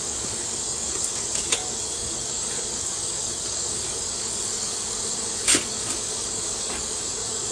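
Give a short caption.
Honey bees humming steadily around an open hive, over a steady high insect trill.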